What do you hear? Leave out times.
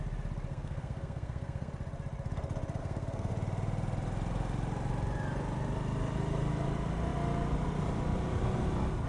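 Keeway Superlight 125 motorcycle engine running under way, its pitch rising and falling as the bike speeds up and slows, with wind noise on the microphone.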